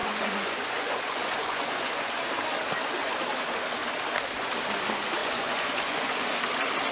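A rocky river flowing steadily: a continuous rush of water over stones, with a few faint clicks near the end.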